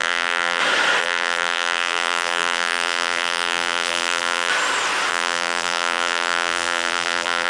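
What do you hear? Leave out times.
Steady rushing of stormy wind outdoors, swelling and easing.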